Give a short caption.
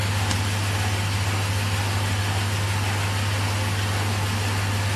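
Aquarium pumps running: a steady low mains hum over an even hiss, with no change throughout.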